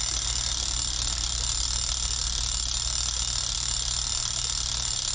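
Fast, even mechanical ticking or ratcheting that holds steady throughout, over a low steady hum.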